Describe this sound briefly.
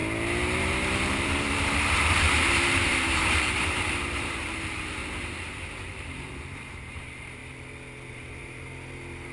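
Sport motorcycle engine heard from the rider's seat, its revs rising and falling through the bends.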